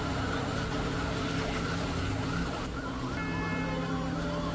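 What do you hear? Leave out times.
A heavy vehicle engine runs with a deep, steady rumble.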